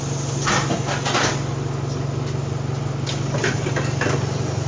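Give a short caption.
Single-decker bus engine idling with a steady low drone; the bus has an exhaust leak.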